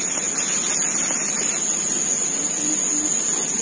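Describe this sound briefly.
Insects in the swamp forest giving a continuous, high-pitched buzzing drone that holds steady throughout, with a few faint clicks and knocks.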